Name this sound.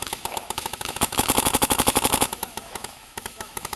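paintball marker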